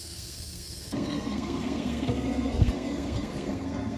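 Tap water running into a bathtub as it fills, a steady rush that turns from a thin hiss into a fuller, deeper pour about a second in.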